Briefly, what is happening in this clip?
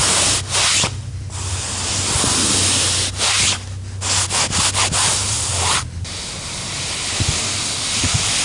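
Hands rubbing and brushing across a large painted canvas in quick repeated strokes.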